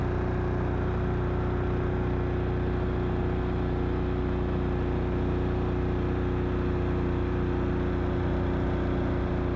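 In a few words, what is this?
outboard motor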